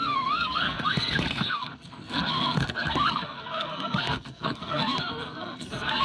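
Axial Wraith RC rock crawler's electric motor and gear drive whining, the pitch rising and falling with the throttle and dropping out briefly a couple of times, with sharp clicks and knocks as the truck climbs over rocks.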